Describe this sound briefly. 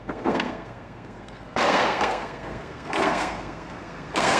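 Demolition work on a building's facade: a few light knocks.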